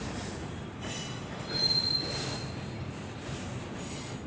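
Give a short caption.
Double-stack intermodal well cars rolling past: steel wheels rumbling and clicking over the rail, with short high-pitched wheel squeals a few times.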